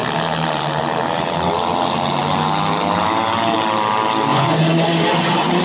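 Several demolition derby cars' engines running and revving at once, their pitches rising and falling as they overlap.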